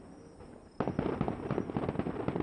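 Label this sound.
fireworks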